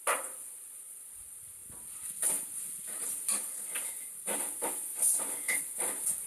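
Onion masala sizzling in a kadai with a steady hiss, and a steel spatula scraping and clinking against the pan as it is stirred, the strokes coming quickly in the second half. A sharp knock sounds under half a second in.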